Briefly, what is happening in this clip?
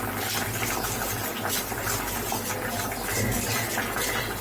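A metal spoon scraping and stirring ground fennel seed and sugar through a mesh sieve. The scraping is steady, with many small clicks of the spoon against the mesh and rim.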